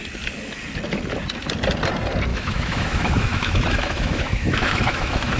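Wind buffeting the camera microphone while a hardtail mountain bike rolls over a dirt trail, tyre and trail noise growing louder, with a few sharp clicks about one and a half seconds in.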